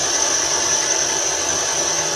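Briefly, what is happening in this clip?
CNC-converted benchtop milling machine cutting a metal plate with an end mill: a steady high whine over the continuous noise of the cut.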